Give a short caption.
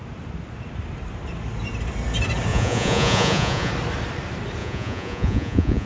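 A red double-decker bus passes close by.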